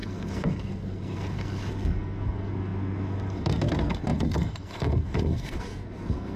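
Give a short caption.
Handling noise in a kayak: clothing rubbing and pressing over the camera microphone, with irregular knocks and thumps, over a steady low hum.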